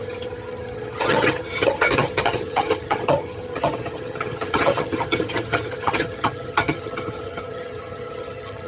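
Dishes and utensils clattering in a kitchen sink as they are washed: an uneven run of clinks and knocks starting about half a second in and lasting about six seconds, over a steady faint tone.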